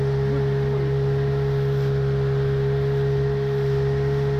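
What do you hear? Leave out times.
Sea-Pro 18 hp outboard motor on an inflatable boat, running at a steady cruising speed with a constant drone, over wind and water noise.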